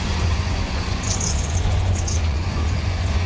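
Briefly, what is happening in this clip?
Steady low rumble of a car engine heard from inside the cabin as the car rolls slowly along.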